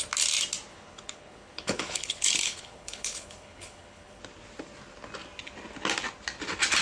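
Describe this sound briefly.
A cardboard box being handled and opened with a utility knife: scattered taps and clicks, short scrapes as the blade cuts, and cardboard rustling.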